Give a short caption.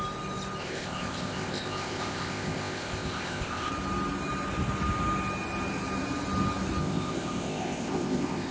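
Comeng electric suburban train rolling slowly past a platform: a steady electrical hum with a thin high whine over the rumble of its wheels on the track.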